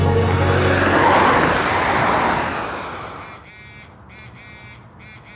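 A loud rushing noise swells and dies away over about three seconds, then a mobile phone buzzes in short repeated pulses, an incoming call.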